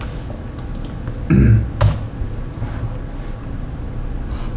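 A short low throat noise about one and a half seconds in, then a single sharp click just after, over a steady low hum from the recording setup.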